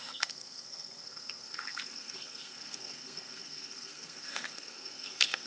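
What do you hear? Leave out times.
Steady high-pitched drone of insects, with scattered sharp clicks and knocks of a knife and large freshwater mussel shells being handled.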